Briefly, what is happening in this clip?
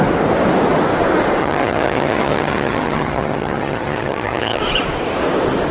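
Sea surf breaking and washing over rocks, with several faint short high-pitched chirps over it.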